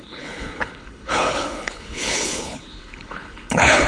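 A trail runner's heavy breathing, out of breath on a steep uphill climb: noisy exhalations about once a second, with a louder one near the end.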